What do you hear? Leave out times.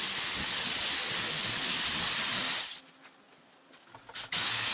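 Aluminium sheet being hand-formed with a round-headed mallet over a wooden form: irregular blows, with the sheet rattling and rubbing between them.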